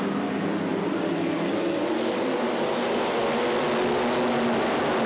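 A pack of IMCA SportMod dirt-track race cars running at speed, their V8 engines blending into one loud, steady sound. Several engine notes rise and fall as the cars go through the turn and past.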